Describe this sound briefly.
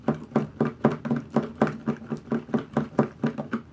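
Glue and slime activator being stirred fast with a spoon in a plastic bowl, the glue clumping as it turns to slime.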